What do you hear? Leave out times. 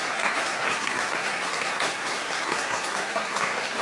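Concert audience applauding steadily: a dense, even patter of many hands clapping.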